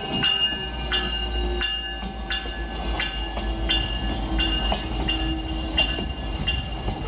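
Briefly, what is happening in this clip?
Amtrak Cascades passenger train rolling slowly into a station over a steady low rumble. First comes the diesel locomotive.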